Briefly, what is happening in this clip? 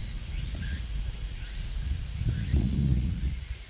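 Large brown cicadas (Graptopsaltria nigrofuscata) shrilling in a steady, continuous chorus.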